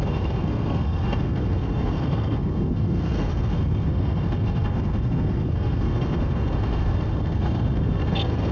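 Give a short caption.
KTM Duke 390's single-cylinder engine pulling steadily at road speed, mixed with heavy wind rush on the microphone, as the bike gathers speed from about 75 to 87 km/h.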